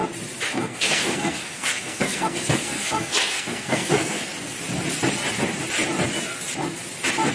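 P2060A fiber laser tube cutting machine running: a steady hiss with irregular metallic knocks and clanks every half second or so.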